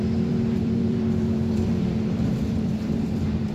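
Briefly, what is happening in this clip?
City bus engine and drivetrain running while the bus drives, heard from inside the cabin as a steady hum over low rumble.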